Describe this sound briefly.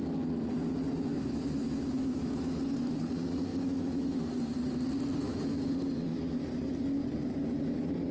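Engines running as a steady, loud drone whose pitch wavers slowly.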